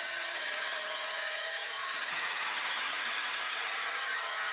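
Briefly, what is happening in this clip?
A metal blade sawing through the plastic hub of a toy-car wheel: continuous rasping, with squealing tones that rise and fall as the blade binds in the plastic.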